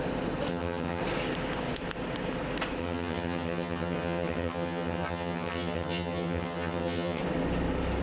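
Cabin noise inside a 2003 Orion VII city bus with its Detroit Diesel Series 50 engine running: a steady drone with a steady whine, and frequent small rattles and clicks from the body and fittings. About seven and a half seconds in, a deeper engine note comes up.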